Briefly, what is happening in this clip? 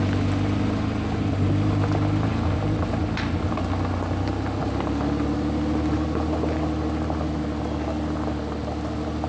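Toyota Land Cruiser 80 series' 4.5-litre straight-six engine running at low speed as the truck crawls away on a dirt trail, a steady low hum that slowly fades.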